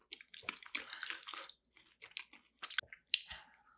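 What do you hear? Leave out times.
Close-miked eating of cream-filled, shell-shaped macarons: crisp bites and crunches of the meringue shells mixed with soft, wet chewing sounds.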